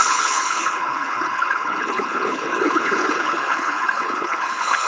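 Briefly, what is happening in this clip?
Scuba regulator breathing underwater.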